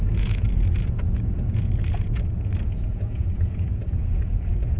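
Steady low rumble of a car's engine and tyres heard inside the cabin as it drives off and turns onto a street, with a few faint clicks.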